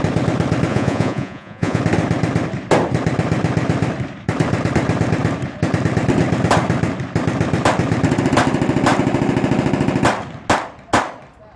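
Machine guns firing fully automatic at the range in long, rapid bursts with brief pauses, then two separate sharp shots near the end.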